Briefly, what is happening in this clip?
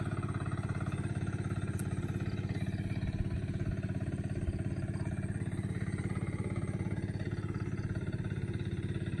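A steady low mechanical drone, like a small engine running without a break, with a few faint sharp clicks over it.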